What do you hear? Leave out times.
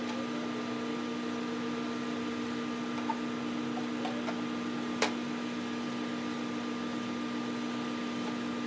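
A steady mechanical hum with no change in pitch, broken by a dozen or so light clicks and taps from a broom and a long-handled dustpan being handled on concrete.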